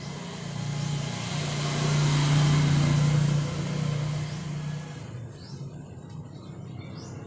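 A motor vehicle passing by, its engine sound swelling to a peak about two and a half seconds in and then fading. A few short bird chirps come near the end.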